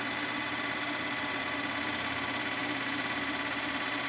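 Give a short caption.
Film projector running steadily: a continuous mechanical whirr with a fast, even rattle and a steady high tone.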